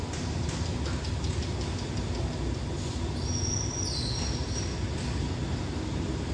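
Diesel-hauled passenger train standing at the platform, its engine idling with a steady low rumble. A short high squeal comes in about three and a half seconds in.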